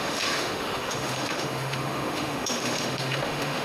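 Metal fork clinking and scraping lightly against a china plate as noodles are twirled and lifted: a few soft, scattered clicks, the sharpest about two-thirds of the way through.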